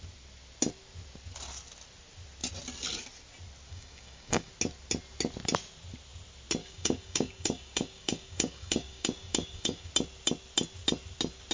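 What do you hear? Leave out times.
Perforated steel skimmer knocked against the rim of a metal wok to shake the oil off fried chana dal: a few scattered clinks.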